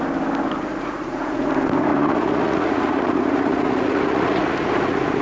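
Propeller aircraft engines droning overhead, swelling about one and a half seconds in as the plane passes. A single sharp click comes just after the swell begins.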